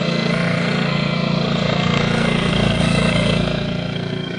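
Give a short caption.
Hangkai 6.5 hp four-stroke outboard motor idling in neutral in a barrel of water during its break-in run, with its cooling-water stream splashing into the churning water.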